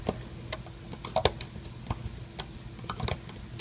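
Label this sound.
loom hook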